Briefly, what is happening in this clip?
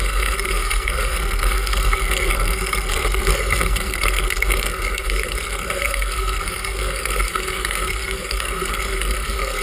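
Bicycle riding over a gravel and rock carriageway, heard from a handlebar-mounted camera: a steady rumble of tyres and wind on the microphone, with a few sharp clicks as the bike jolts over stones.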